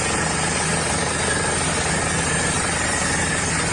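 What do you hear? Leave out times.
Small electric motor of a toy tractor's spiked trench-digging wheel running steadily with a low hum, as the wheel grinds through gravel and grit.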